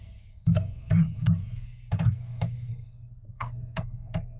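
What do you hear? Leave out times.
Computer keyboard clicking and tapping in irregular clusters, over a low steady hum.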